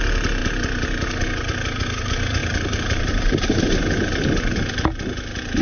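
KTM 300 two-stroke enduro motorcycle engine running at low, steady revs, with frequent light clicks and rattles. Near the end it revs up again in short blips.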